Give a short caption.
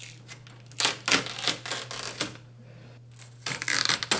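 Adhesive tape being peeled off the metal side of a wall oven's frame: two stretches of ripping.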